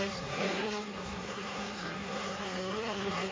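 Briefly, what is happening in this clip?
Several motocross bike engines revving up and down at once, their pitches rising and falling as they accelerate and back off.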